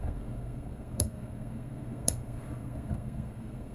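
Two sharp clicks about a second apart over a near-silent background, the second louder, as a move is played in an online chess game on the computer.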